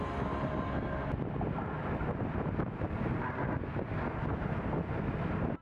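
Wind rush and road noise in an open-top convertible at highway speed, with wind buffeting the microphone. Just before the end the sound drops out abruptly for a moment.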